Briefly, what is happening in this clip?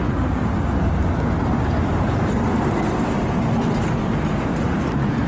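Busy multi-lane road traffic: diesel trucks, a city bus, cars and small motorcycles passing in a continuous mix of engine drone and tyre noise.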